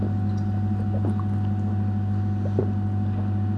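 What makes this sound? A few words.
hum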